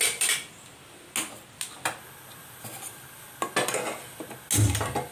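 Scattered sharp clicks and knocks of kitchen things being handled while a gas stove is switched on, with one louder thump just before the end.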